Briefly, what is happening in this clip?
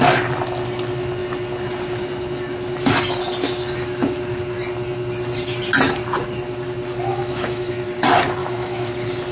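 Tongs and a spatula scraping and knocking against a metal wok as a large batch of noodles is tossed and mixed.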